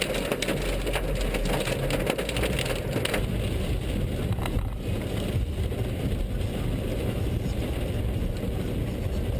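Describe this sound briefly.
Hail and heavy rain drumming on a car's roof and windscreen, heard from inside the cabin as a loud, dense, continuous patter of small impacts.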